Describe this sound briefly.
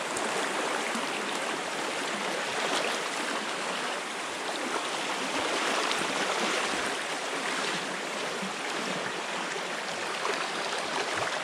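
Small shallow brook flowing over stones.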